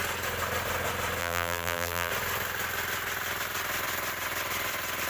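Small petrol engine running steadily under load, driving a fodder chaff-cutter (toka machine).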